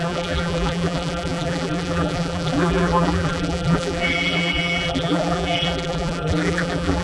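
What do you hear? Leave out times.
Indistinct distant voices over a steady low rumble.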